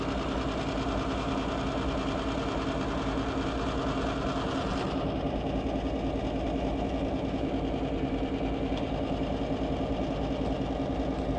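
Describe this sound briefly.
Gas furnace running: a steady motor hum with a rushing of air.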